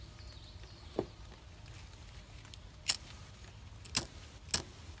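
Ferro rod scraped with a striker three times in quick succession, each a short sharp scrape, throwing sparks to light quick tinder. A softer knock comes about a second in.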